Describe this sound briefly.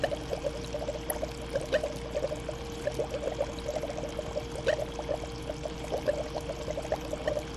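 Aquarium water trickling and bubbling steadily, a dense stream of small splashes and bubble pops over a steady low hum.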